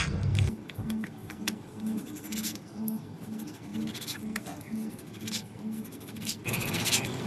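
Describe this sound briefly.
Kitchen knife slicing raw pork liver on a plastic cutting board: irregular soft cuts, taps and scrapes of the blade against the board.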